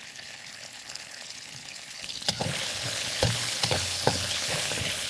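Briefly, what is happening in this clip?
Onion, ginger and tomato ketchup sizzling in a hot stainless steel wok.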